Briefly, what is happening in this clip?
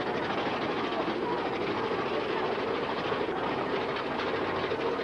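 Big Thunder Mountain Railroad mine-train roller coaster running along its track at speed, heard from on board the car as a loud, steady rumble and rattle.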